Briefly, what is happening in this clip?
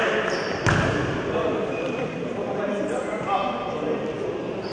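Indistinct chatter of several voices in a large echoing room, mixed with frequent knocks and thuds.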